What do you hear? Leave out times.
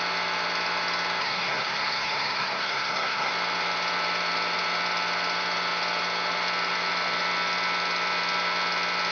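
Film projector running: a steady mechanical whir with constant tones, unchanged throughout.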